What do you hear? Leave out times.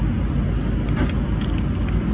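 Long acrylic nails clicking and tapping against each other as the fingers handle them: light, irregular clicks over a steady low rumble.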